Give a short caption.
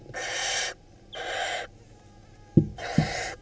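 Barn owl nestlings begging for food with harsh hissing calls.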